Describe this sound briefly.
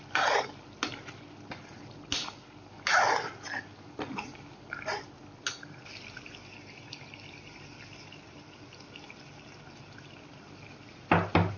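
Mutton frying in oil in a karahi.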